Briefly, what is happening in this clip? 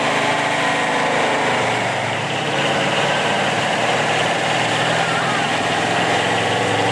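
1990 Chevy Silverado pickup engine running on a chassis dynamometer, its pitch climbing under load and falling back several times.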